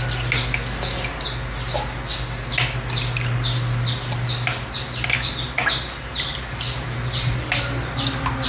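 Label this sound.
bird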